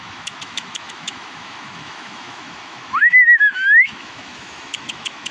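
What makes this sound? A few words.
whistle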